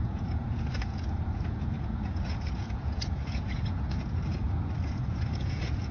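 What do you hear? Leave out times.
Small wood campfire of glowing coals crackling, with a few sharp pops, over a steady low rumble.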